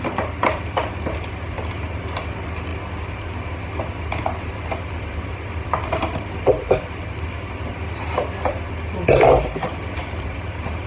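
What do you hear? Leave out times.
Scattered clicks, taps and crinkles of a clear plastic gift box and its tape being handled, peeled and cut open.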